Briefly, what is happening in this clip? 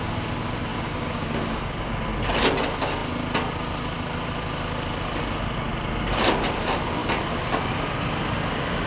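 Engine of concrete-pouring machinery running steadily during a slab pour.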